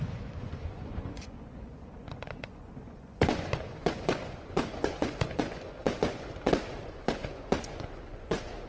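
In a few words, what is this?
fireworks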